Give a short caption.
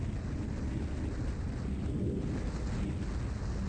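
Motorcycle engine running under way with wind rushing over the microphone.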